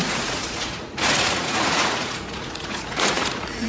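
Large plastic mailer bag rustling and crinkling as it is lifted and handled, with a sharp crackle about three seconds in.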